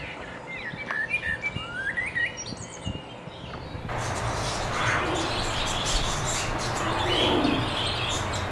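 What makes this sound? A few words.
birds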